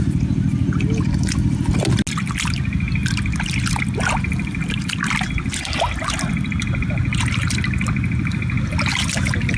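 Hands groping through shallow muddy water, with small splashes, trickles and squelches, and one sharp click about two seconds in. A steady low rumble runs underneath.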